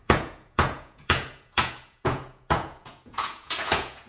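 A large wooden mallet pounds the end of a steel pry bar to drive it under old floorboards and work them loose. The sharp knocks come steadily, about two a second, and bunch closer together near the end.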